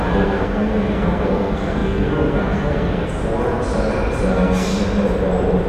Praha hlavní nádraží (main station) - night ambience, behind trackbed
prague main station heard from a moderate distance. a train arrives and is then shut off for the night.
(SD702, BP4025)
Prague-Prague, Czech Republic, 3 October 2012